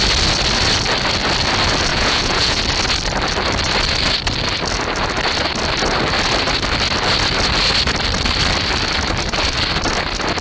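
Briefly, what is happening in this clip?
Loud, steady wind buffeting the microphone of a camera mounted on a kite buggy rolling along a beach.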